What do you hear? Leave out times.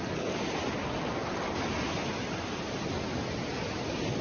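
Small surf waves breaking and washing up a sandy beach.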